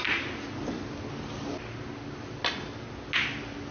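Snooker balls clicking: a pair of sharp, ringing clicks right at the start, then two more single clicks near the end, as a shot is played and the balls strike each other.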